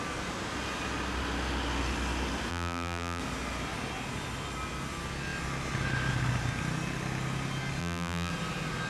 Zhongxing N. St., Sanchong Dist., New Taipei City - Outside the factory
the voice of the factory, Traffic Sound
Zoom H4n +Rode NT4
Sanchong District, New Taipei City, Taiwan, February 2012